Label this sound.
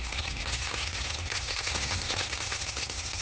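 frying food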